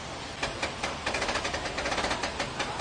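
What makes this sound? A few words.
sliding door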